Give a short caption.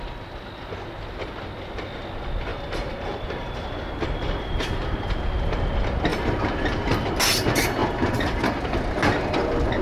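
Freight train hauled by centercab diesel locomotives rolling past, its wheels clicking irregularly over rail joints.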